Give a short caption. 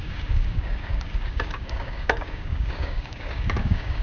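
Wind buffeting the camera microphone as a mountain bike rides fast over a dirt trail, a steady low rumble with the tyres on the dirt.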